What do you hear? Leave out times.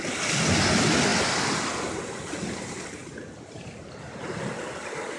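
Small sea waves breaking and washing up the shore.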